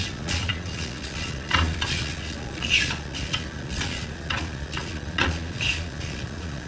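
Silicone spatula stirring and scraping whole spices around a nonstick frying pan as they roast in hot oil, with irregular scrapes and light taps against the pan. The stirring stops just before the end.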